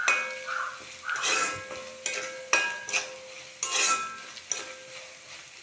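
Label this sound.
stirring pot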